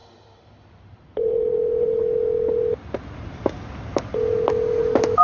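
Telephone ringing tone of an outgoing call: one steady single tone about a second and a half long, a pause with a few faint clicks, then a second tone, followed near the end by a short higher tone.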